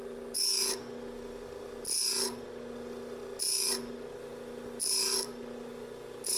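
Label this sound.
bench grinder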